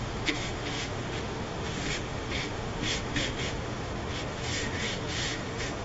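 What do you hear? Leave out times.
Wide flat paintbrush scrubbing across watercolour paper in short, repeated strokes.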